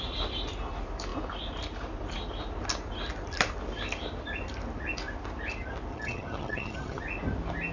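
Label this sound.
bird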